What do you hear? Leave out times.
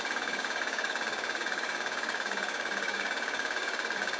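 A film projector running: a steady mechanical whirr with a hissy, high-pitched band, unchanging throughout.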